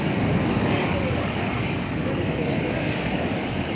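Storm wind and heavy rain: a steady rush of noise, with gusts buffeting the phone's microphone.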